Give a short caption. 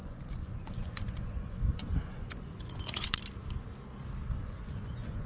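Metal climbing hardware, carabiners and quickdraws on a harness, clinking in scattered light clicks.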